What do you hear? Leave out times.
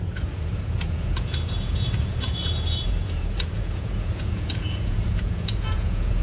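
Scattered light metallic clicks and taps of a small breather fitting, washer and nut being handled and turned by hand, over a steady low rumble.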